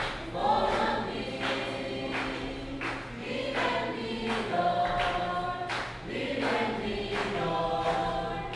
neoscenes: baptismal singing at the YMCA
30 September 2007, ~13:00